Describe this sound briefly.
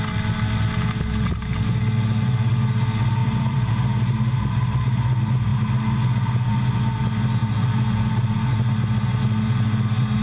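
AirBorne weight-shift ultralight trike's engine and pusher propeller at full takeoff power, a loud steady drone through the takeoff roll and climb.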